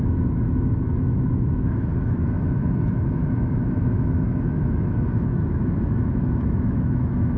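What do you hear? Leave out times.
Steady cabin noise of a Boeing 737 MAX 8 in flight, heard from a window seat: the rush of air and the CFM LEAP-1B turbofans.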